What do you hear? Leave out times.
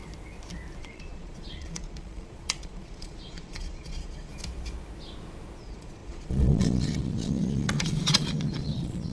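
Small clicks, scrapes and snips of plastic model-kit parts and tape being handled and cut at a workbench.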